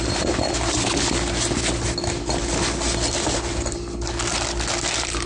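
Handling of a fabric zippered tool case and its plastic-bagged contents: scattered light knocks, clicks and rustling as the lid is folded open and the items are moved. A steady low hum runs underneath.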